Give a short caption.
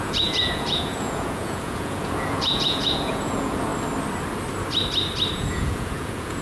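Small songbirds chirping and calling.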